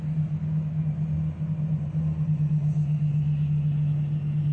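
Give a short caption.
Large motor yacht's diesel engines running as it cruises slowly past: a steady low drone with a slight rapid pulsing.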